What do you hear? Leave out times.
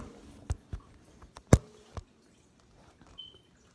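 A cheap toy RC car's small electric motor and bare plastic wheels whir on a hard floor.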